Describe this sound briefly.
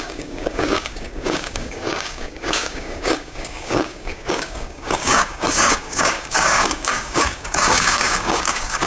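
Close-miked chewing of shaved ice, a rapid, continuous run of crisp crunches.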